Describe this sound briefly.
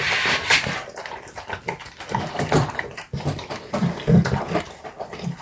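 A dog eating a meal of chopped meat and vegetables from a metal bowl: irregular wet chewing, licking and smacking sounds.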